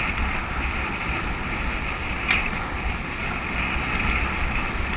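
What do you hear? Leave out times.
Wind buffeting the microphone of a moving bicycle, with a steady rumble of tyres rolling on asphalt; the noise swells and eases a few times as the ride goes on.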